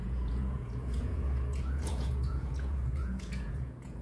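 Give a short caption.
A hand squishing and mixing water-soaked rice in a steel bowl: wet squelches with scattered clicks and taps of fingers against the metal, over a low steady hum.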